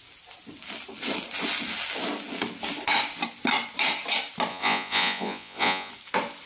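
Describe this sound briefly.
Steel spoon stirring and scraping a crumbly mix of roasted semolina and cooked moong dal in a steel pan, mashing out lumps.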